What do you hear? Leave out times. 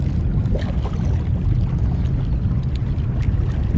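Steady low rumble of wind buffeting the microphone, with faint ticks as a spinning reel is cranked in.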